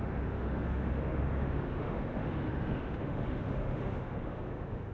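Motorcycle ridden at a steady speed: a low, even engine hum under steady road and wind noise.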